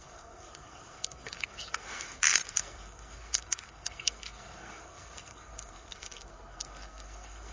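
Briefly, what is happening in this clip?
Small clicks and rustles of rubber-gloved hands working pearls out of a freshwater mussel's flesh and handling its shell.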